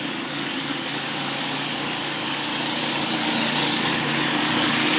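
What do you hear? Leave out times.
Dune buggy's small engine running steadily as the buggy drives up, growing louder as it nears.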